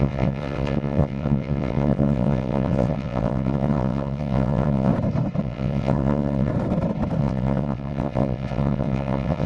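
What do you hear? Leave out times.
Voices of people chatting on a station platform.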